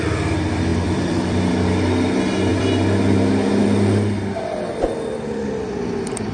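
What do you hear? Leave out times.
Heavy diesel trucks passing on a highway.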